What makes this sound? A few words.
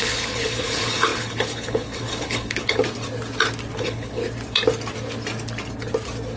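frying masala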